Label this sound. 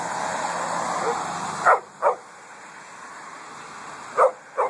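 dog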